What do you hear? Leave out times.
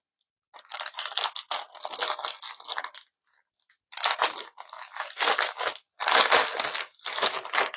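Clear plastic packaging crinkling and tearing as it is handled and opened, in several bursts with short pauses between them.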